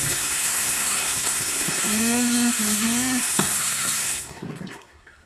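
Tap water running full into a bathroom sink, the steady splash stopping abruptly about three-quarters of the way through as the tap is shut off. A short wavering hum-like tone sounds over the water in the middle.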